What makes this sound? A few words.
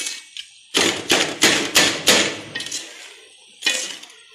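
knife chopping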